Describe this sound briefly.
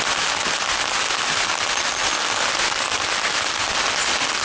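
Steady rain falling, a continuous even hiss of drops.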